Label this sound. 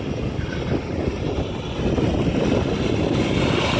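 vehicle engine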